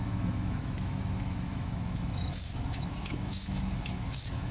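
Forceps working fine 26-gauge wire around an Erich arch bar on a plaster model: a run of short, light metallic scrapes and clicks starting about two seconds in, over a steady low hum.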